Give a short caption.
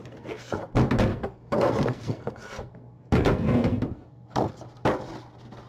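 Cardboard trading-card boxes being handled on a table: outer sleeves sliding off and boxes set down and stacked, giving a run of irregular scrapes and sharp thunks.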